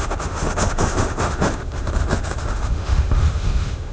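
Paintbrush bristles scratching oil paint onto canvas in many short, quick strokes.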